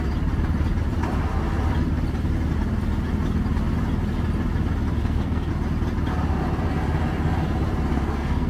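Motor of a sugarcane juice press running steadily, a low engine-like hum, while cane stalks are fed through its crushing rollers.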